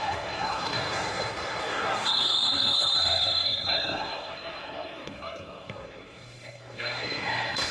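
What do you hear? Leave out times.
Basketball dribbling on a gym floor under steady crowd chatter in a large hall.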